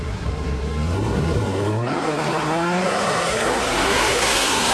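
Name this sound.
car engine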